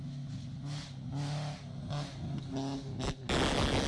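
Rally car engine revving hard on a dirt stage, its pitch rising and dropping about once a second as the driver shifts and lifts. About three seconds in, the car passes close by and a loud hiss of sprayed gravel and dirt lasts under a second.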